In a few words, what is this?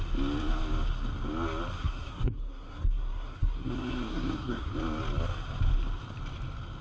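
dirt bike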